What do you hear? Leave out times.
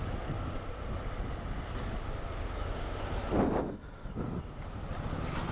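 Motorcycle engine running under way through town traffic, with road and wind noise.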